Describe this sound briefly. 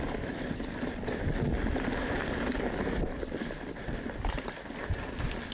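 Electric mountain bike riding fast down a dirt trail covered in leaves: tyres rolling over dirt and leaves, with constant rattling and frequent sharp knocks as it hits bumps, and wind on the microphone.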